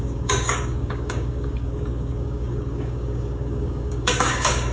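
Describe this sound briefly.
Slotted spatula scraping and knocking against a metal stockpot as spent mash grain is scooped out.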